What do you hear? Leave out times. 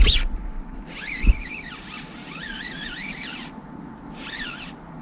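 Fishing reel cranked in short bursts during a jig retrieve, its gears giving a wavering whine with brief pauses between turns.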